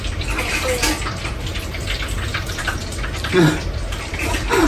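Two cats grooming, with a soft run of small wet licking clicks as they lick their paws and fur. A short voice sound comes about three and a half seconds in, the loudest moment, with a weaker one near the end.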